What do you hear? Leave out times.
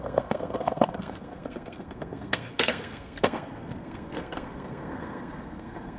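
Skateboard on concrete: wheels rolling and sharp clacks of the board being popped and landed.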